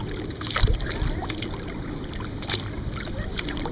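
Kayak paddling: a Werner paddle blade dipping and lifting, water splashing and dripping off the blade in scattered small splashes. Wind noise on the microphone runs underneath.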